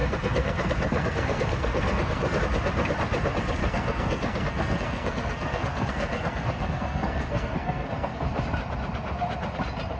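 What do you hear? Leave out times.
Isle of Man Railway Beyer Peacock 2-4-0T steam tank engine working a train of coaches past.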